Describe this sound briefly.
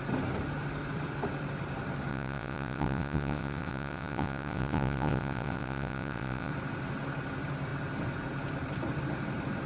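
Split-body Lodal garbage truck's engine running steadily at idle, briefly louder a few times.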